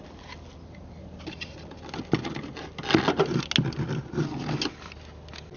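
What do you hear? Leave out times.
Fuel pump sending unit's metal fuel lines and float arm scraping and clattering against the fuel tank opening as the assembly is worked out by hand.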